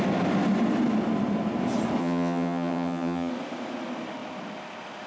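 Fire apparatus passing on an emergency response, with a loud, steady low-pitched drone that fades away after about three and a half seconds.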